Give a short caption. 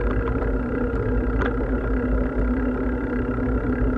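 Riding noise from a bicycle on the move: a steady rumble and hum, with scattered short clicks and knocks.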